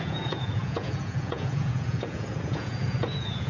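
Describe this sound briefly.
Steady drone of passing motorbike and car traffic.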